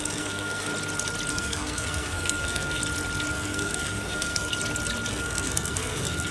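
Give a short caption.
Water trickling and pouring steadily down a small stream channel built into a moss-and-rock nativity scene, with a thin steady high tone alongside.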